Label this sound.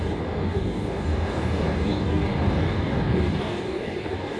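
tram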